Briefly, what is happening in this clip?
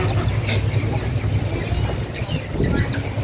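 A steady low engine-like hum.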